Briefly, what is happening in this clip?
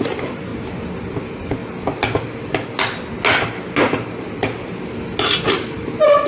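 A spoon knocking and scraping against an aluminium pot as curry is stirred, in irregular clinks and clunks.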